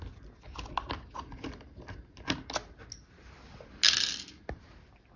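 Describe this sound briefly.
Small clicks, taps and rattles of a precision screwdriver and small screws being worked out of a laptop's metal hinge brackets, with the plastic chassis being handled.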